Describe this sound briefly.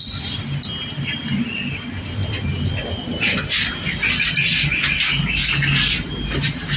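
Domestic cats meowing.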